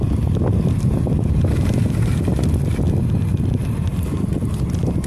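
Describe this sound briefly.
Wind buffeting the microphone of a camera riding on a moving bicycle, a steady low rumble with many small knocks and rattles from the bike on the paved road.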